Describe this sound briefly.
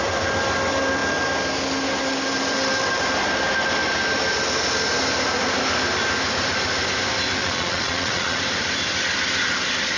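Amtrak passenger train of Amfleet coaches with a diesel locomotive rolling along the platform track, a loud, steady rumble and clatter of wheels on rail.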